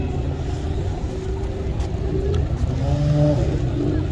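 Motor engine running with a steady low rumble, its pitch rising briefly about three seconds in.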